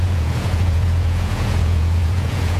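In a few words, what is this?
boat wake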